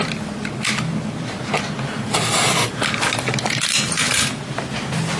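Knife cutting a small slot through picture-framing backing board: short scraping strokes mixed with several sharp clicks and taps.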